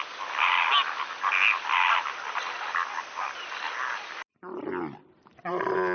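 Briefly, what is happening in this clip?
A flock of flamingos calling together.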